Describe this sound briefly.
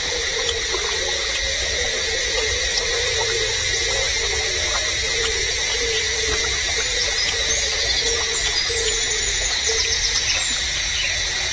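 Forest ambience.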